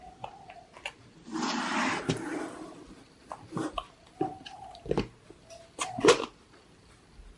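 Small hard-shelled chocolate candies rattling in a clear plastic jar for about a second. Then come scattered clicks and knocks as the jar and its plastic lid are handled and the lid is pulled off, the sharpest click a little before the end.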